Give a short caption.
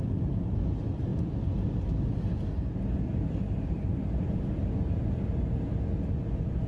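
Steady cabin noise of an Airbus A320 on its descent to land, heard from inside the cabin: the deep, even rumble of the engines and the airflow over the fuselage, with a faint thin whine.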